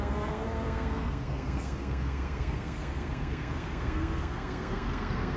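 Steady low rumble of road traffic, with coach buses running on the road. A held pitched tone that steps slightly down in pitch fades out about a second in.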